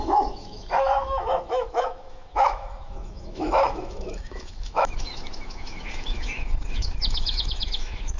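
A dog barking several times in the first half, followed by small birds chirping, with a quick high trill a little after the middle. A strong low rumble runs underneath and grows louder in the second half.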